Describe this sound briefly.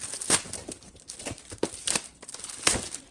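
Cardboard box and paper packaging being handled and opened, with sliding, rustling and crinkling and a few sharp knocks along the way.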